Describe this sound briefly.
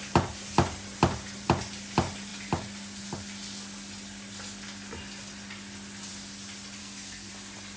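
Samsung front-loading washing machine with an overloaded drum turning, over a steady motor hum, with a regular knock on each turn.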